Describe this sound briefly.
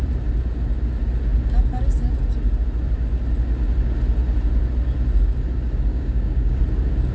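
Steady low rumble of a car driving at road speed, heard from inside the cabin: engine and tyre noise on a paved highway.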